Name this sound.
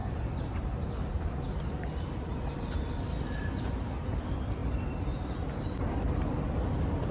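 bird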